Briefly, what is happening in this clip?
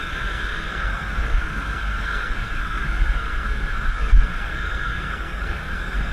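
Riding noise on a Yamaha Mio Classico scooter in city traffic: steady, heavy wind rumble on the helmet camera's microphone over road and engine noise.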